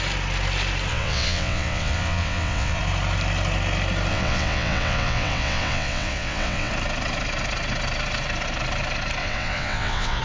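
Farm tractor engine running steadily while handling a round hay bale, a low hum that changes pitch about halfway through. A couple of sharp knocks near the end.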